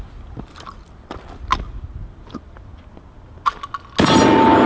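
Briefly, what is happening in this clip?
Two loud 12-gauge blasts from a DP-12 double-barrel pump shotgun firing 3-inch magnum shells.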